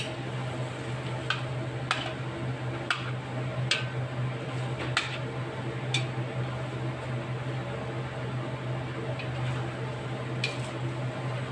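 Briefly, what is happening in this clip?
Metal spoon stirring and scraping sauced chicken in a metal wok, with scattered sharp clinks of spoon on pan. A steady low hum runs underneath.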